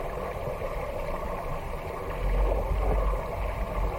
Soundscapes > Nature
Long recording of a waterfall , recorded with a home made hydrophone.